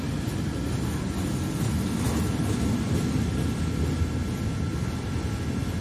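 Container wagons of an intermodal freight train rolling past at speed: a steady rumble of wheels on the rails.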